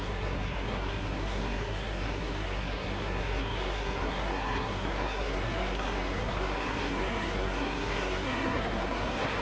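A pair of diesel freight locomotives hauling a loaded grain train: a steady, unbroken engine rumble mixed with the rolling noise of the wagons.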